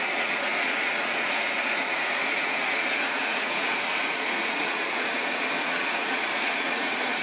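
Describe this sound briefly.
Hand-held LPG gas torch burning with a steady hiss, its big blue flame heating a copper boiler toward red heat for silver soldering.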